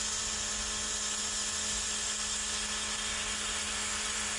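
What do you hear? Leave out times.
Autolock cordless airbrush running: its small rechargeable compressor whirs with a steady hum while air and pink paint hiss evenly out of the nozzle.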